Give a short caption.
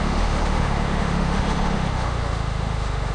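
Motorcycle engine running as the bike is ridden, its pitch shifting a few times with the throttle, under a steady rush of noise.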